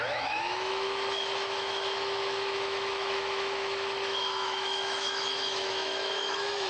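Festool Kapex sliding miter saw spinning up, its blade running at a steady pitch as it cuts an outside-corner miter through a piece of crown molding; near the end the trigger is released and the motor winds down in pitch.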